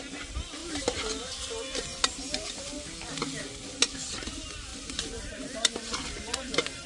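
Metal spoon stirring sliced onions in a metal pot, clinking sharply against the sides at irregular moments over a steady frying sizzle.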